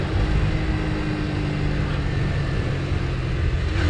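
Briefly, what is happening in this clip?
Yamaha Vixion R's 155 cc single-cylinder engine running while riding.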